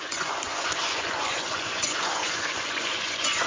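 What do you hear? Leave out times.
Marinated mutton sizzling in thick spice masala in a metal kadai while a spatula stirs and scrapes it, at the stage of frying the meat down in its masala. Scattered clinks and knocks of the spatula and pan.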